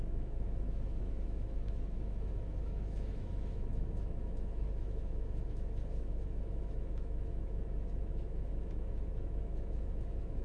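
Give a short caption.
Diesel engine of a Scania OmniLink articulated bus heard from inside the cabin, rumbling steadily at idle while the bus waits.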